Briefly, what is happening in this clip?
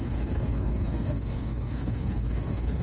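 Steady high-pitched chorus of crickets chirring.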